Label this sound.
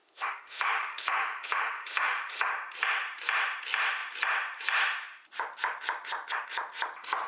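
knife chopping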